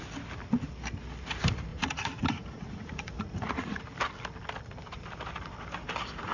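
Rummaging by hand in a wooden box: irregular light clicks, knocks and rustles as items are moved about inside it and a cloth bag is shifted.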